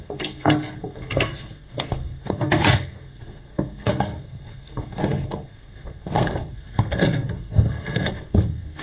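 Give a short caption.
Irregular knocks, clicks and scrapes from a screwdriver and the parts of an old hand bicycle pump, its wooden handle and metal rod, being worked and shifted on a wooden table.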